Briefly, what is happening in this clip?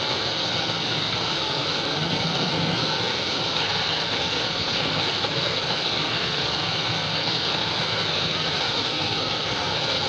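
Steady rush of wind noise over a motorcycle's engine as the bike cruises at about 90 to 100 km/h, heard through a bike-mounted action camera's microphone; the hiss is the loudest part and does not change.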